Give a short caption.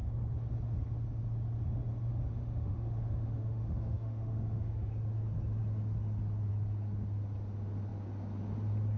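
Rigid inflatable boat under way at speed: its engine running steadily, with wind rushing over the microphone and water hissing along the hull.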